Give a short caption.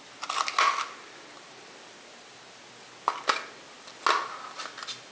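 Hard lemon drop candies clicking and clattering against each other and the metal tin as fingers stir and pick them out, in about five short bursts.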